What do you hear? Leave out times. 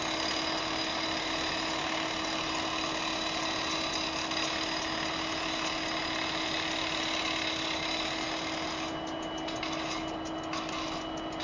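Several Canadian Pacific diesel-electric locomotives idling with a steady hum.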